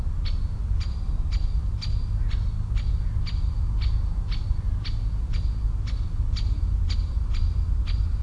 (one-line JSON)
{"title": "Šturmovci, Slovenia - bird's solo", "date": "2012-11-15 14:47:00", "description": "bird is singing on top of aspen tree and suddenly stops", "latitude": "46.38", "longitude": "15.93", "altitude": "213", "timezone": "Europe/Ljubljana"}